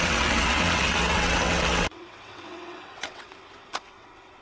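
Car engine running loud and close, with tyre noise, for about two seconds, then it cuts off. In the quieter stretch that follows, two sharp cracks come less than a second apart as a car tyre crushes something on the asphalt.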